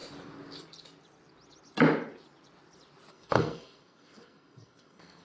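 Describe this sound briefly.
Knife cutting up a raw turkey on a wooden cutting board: irregular sharp knocks and cracks as the blade strikes the board and breaks through joints, with quieter slicing and handling of the meat in between.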